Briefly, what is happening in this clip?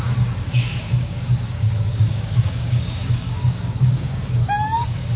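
Insects shrilling in one steady high drone over a low hum.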